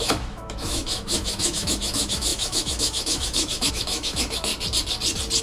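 Sandpaper rubbed by hand over a resin-filled birch wood slice in quick, even back-and-forth strokes.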